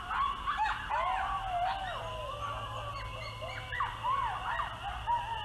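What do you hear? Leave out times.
A pack of coyotes howling and yipping together in a chorus, many voices overlapping and gliding up and down in pitch.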